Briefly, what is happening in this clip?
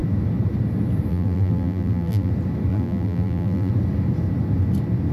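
Airliner cabin noise during descent on approach: a steady low roar of the engines and airflow heard from inside the cabin, with a faint steady whine above it.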